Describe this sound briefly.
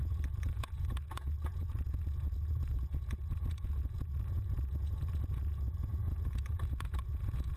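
Heavy wind rumble on a bike-mounted camera's microphone as a mountain bike descends fast over a rough dirt trail, with frequent rattles and knocks from the bike jolting over the ground.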